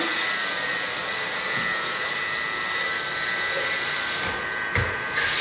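A steady rushing noise with no clear rhythm, and a dull thump about five seconds in.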